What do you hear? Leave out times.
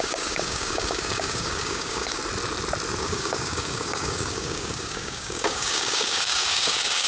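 Marinated ivy gourd pieces frying in hot coconut oil in a non-stick pan.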